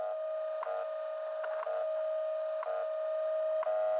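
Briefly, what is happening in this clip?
The WWV time-signal station on 10 MHz, received in upper sideband on a uBITX HF transceiver and played through its speaker.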